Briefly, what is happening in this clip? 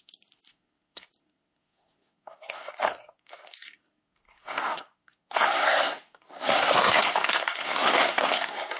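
Plastic mesh net bag rustling and being torn open around hard plastic toy kitchen pieces.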